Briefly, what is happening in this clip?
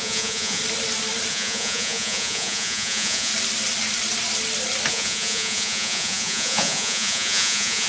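Thin slices of chicken breast sizzling as they fry in a little oil in a nonstick pan.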